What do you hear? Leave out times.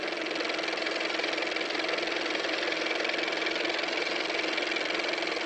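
A steady machine-like hum and hiss that never changes, with two steady tones running through it.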